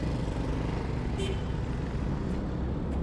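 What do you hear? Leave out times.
Motorcycle riding in city traffic: a steady, loud wind rumble on the rider's camera microphone over the running engine and the traffic around.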